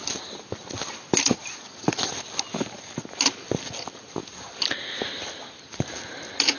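Footsteps walking down a rocky trail, crunching and scuffing on loose gravel and bare rock at an uneven pace, with a few sharper knocks from steps landing on stone.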